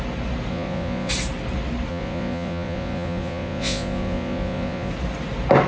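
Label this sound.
spray can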